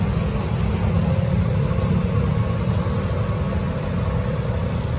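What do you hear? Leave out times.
Steady city road traffic from cars and motorcycles on a busy junction, a continuous low rumble with a hiss over it.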